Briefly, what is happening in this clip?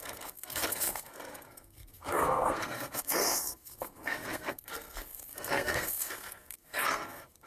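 Mountain bike tyres rolling through dry fallen leaves on a forest trail, crunching and rustling in uneven bursts as the bike moves over the ground.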